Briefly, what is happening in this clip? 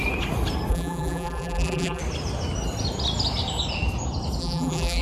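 Woodland birdsong: many small songbirds singing and calling at once, a thick overlap of short whistles, chirps and falling trills, over a steady low background rumble.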